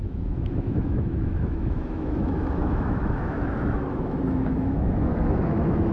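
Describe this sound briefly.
Road traffic passing close by.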